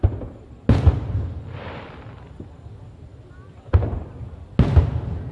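Aerial firework shells bursting: four sharp bangs, the loudest about half a second in and another near the end, each trailing off in a rumbling echo.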